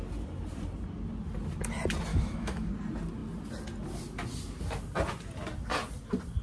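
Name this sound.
knocks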